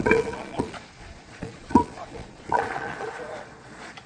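Wooden kyykkä throwing bats and pins knocking: a few sharp, separate wooden clacks with a short ring, about a quarter second, one second and two seconds in. Faint voices can be heard in the background.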